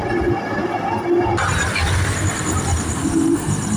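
Night-time outdoor ambience: a steady, high-pitched chirring of crickets starts abruptly about one and a half seconds in, over a faint low rumble, after a stretch of quiet indoor room sound.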